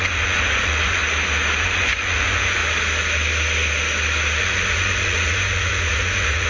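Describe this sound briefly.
Yak-52's nine-cylinder M-14P radial engine and propeller running steadily in flight, mixed with the rush of airflow over a wing-mounted camera.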